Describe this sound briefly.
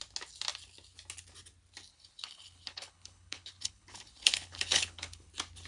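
Kraft paper wrapping rustling and crinkling as it is unfolded by hand, with tape being peeled off and irregular crackles and ticks throughout.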